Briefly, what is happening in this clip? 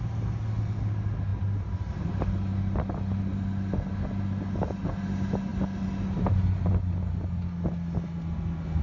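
Toyota 1JZ-GTE turbocharged straight-six engine heard from inside the car's cabin on a test drive, not yet tuned. It runs steadily, eases off.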